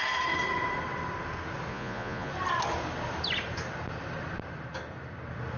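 A budgerigar's toy bell rings once near the start and fades over about a second. It is followed by a few short falling budgie chirps and two sharp clicks a little after the middle.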